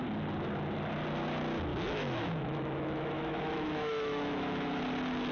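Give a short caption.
Vintage race car engines passing close by one after another, each engine note rising and falling in pitch as the car approaches and goes past.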